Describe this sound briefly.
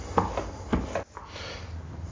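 Paint roller rolling paint onto a plasterboard wall.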